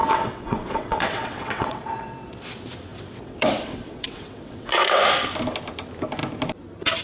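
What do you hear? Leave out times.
Metal parts and hand tools clinking and knocking at irregular intervals as go-kart parts are fitted by hand.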